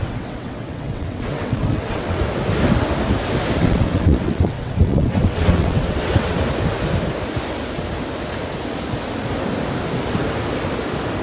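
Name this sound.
ocean waves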